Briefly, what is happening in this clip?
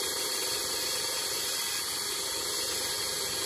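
Handheld die grinder with a small grinding stone running at high speed, grinding the edge of a carbon-fiber chassis plate.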